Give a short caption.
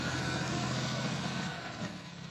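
John Deere 5045 D tractor's three-cylinder diesel engine running steadily while the tractor pushes and levels soil with a front dozer blade.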